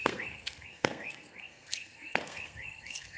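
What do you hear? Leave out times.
A dense night chorus of small calling animals.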